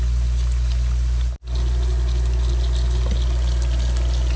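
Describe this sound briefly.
Chicken thighs frying in a pan of hot oil.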